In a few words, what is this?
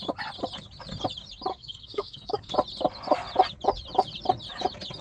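chickens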